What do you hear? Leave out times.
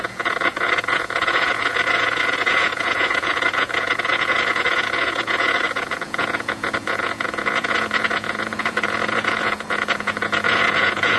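Shortwave radio receiver hissing and buzzing with a dense crackle of rapid clicks: interference from Broadband over Power Lines (BPL) on the HF band.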